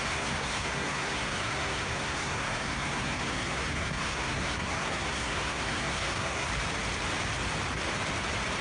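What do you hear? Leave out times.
Steady rain falling on tree foliage.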